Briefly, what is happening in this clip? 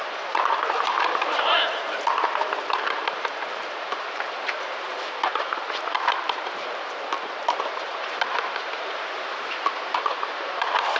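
Frontenis rally.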